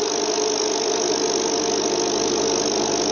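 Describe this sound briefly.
Two button clicks on the control panel of an Itec CBT-6R ozone generator.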